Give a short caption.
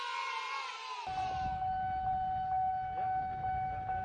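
Level-crossing warning alarm sounding a steady high tone over low traffic rumble.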